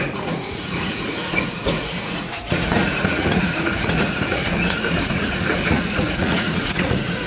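Hand-cranked stainless-steel pasta machine being turned, its rollers and gears rattling with a run of small clicks as stiff ramen dough is pressed and then cut into noodle strands. The sound gets fuller about two and a half seconds in.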